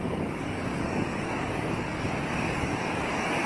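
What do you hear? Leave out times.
Boeing C-17 Globemaster III on final approach.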